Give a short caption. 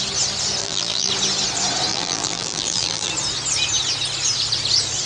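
Zosterops white-eyes (pleci) singing in a dense, unbroken run of rapid high chirps and trills, several voices overlapping. A steady low hum sits underneath.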